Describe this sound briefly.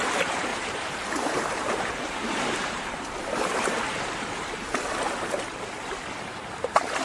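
Ocean surf.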